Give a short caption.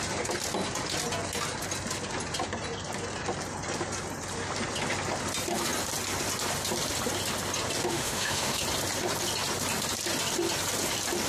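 Rain falling: a steady hiss of rain with a dense patter of separate drops.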